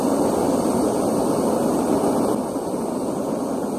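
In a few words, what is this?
blowtorch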